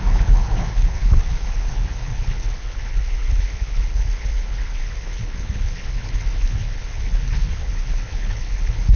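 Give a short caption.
Steady rain falling during a thunderstorm, with a few sharp taps of drops or knocks.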